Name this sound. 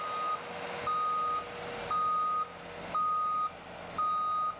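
backup alarm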